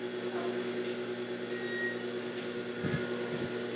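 Steady electric hum of a sewing machine's motor left running while no stitches are sewn. A few soft low bumps from the fabric being handled come about three seconds in.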